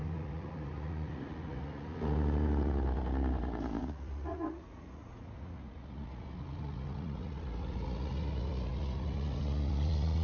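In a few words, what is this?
truck engine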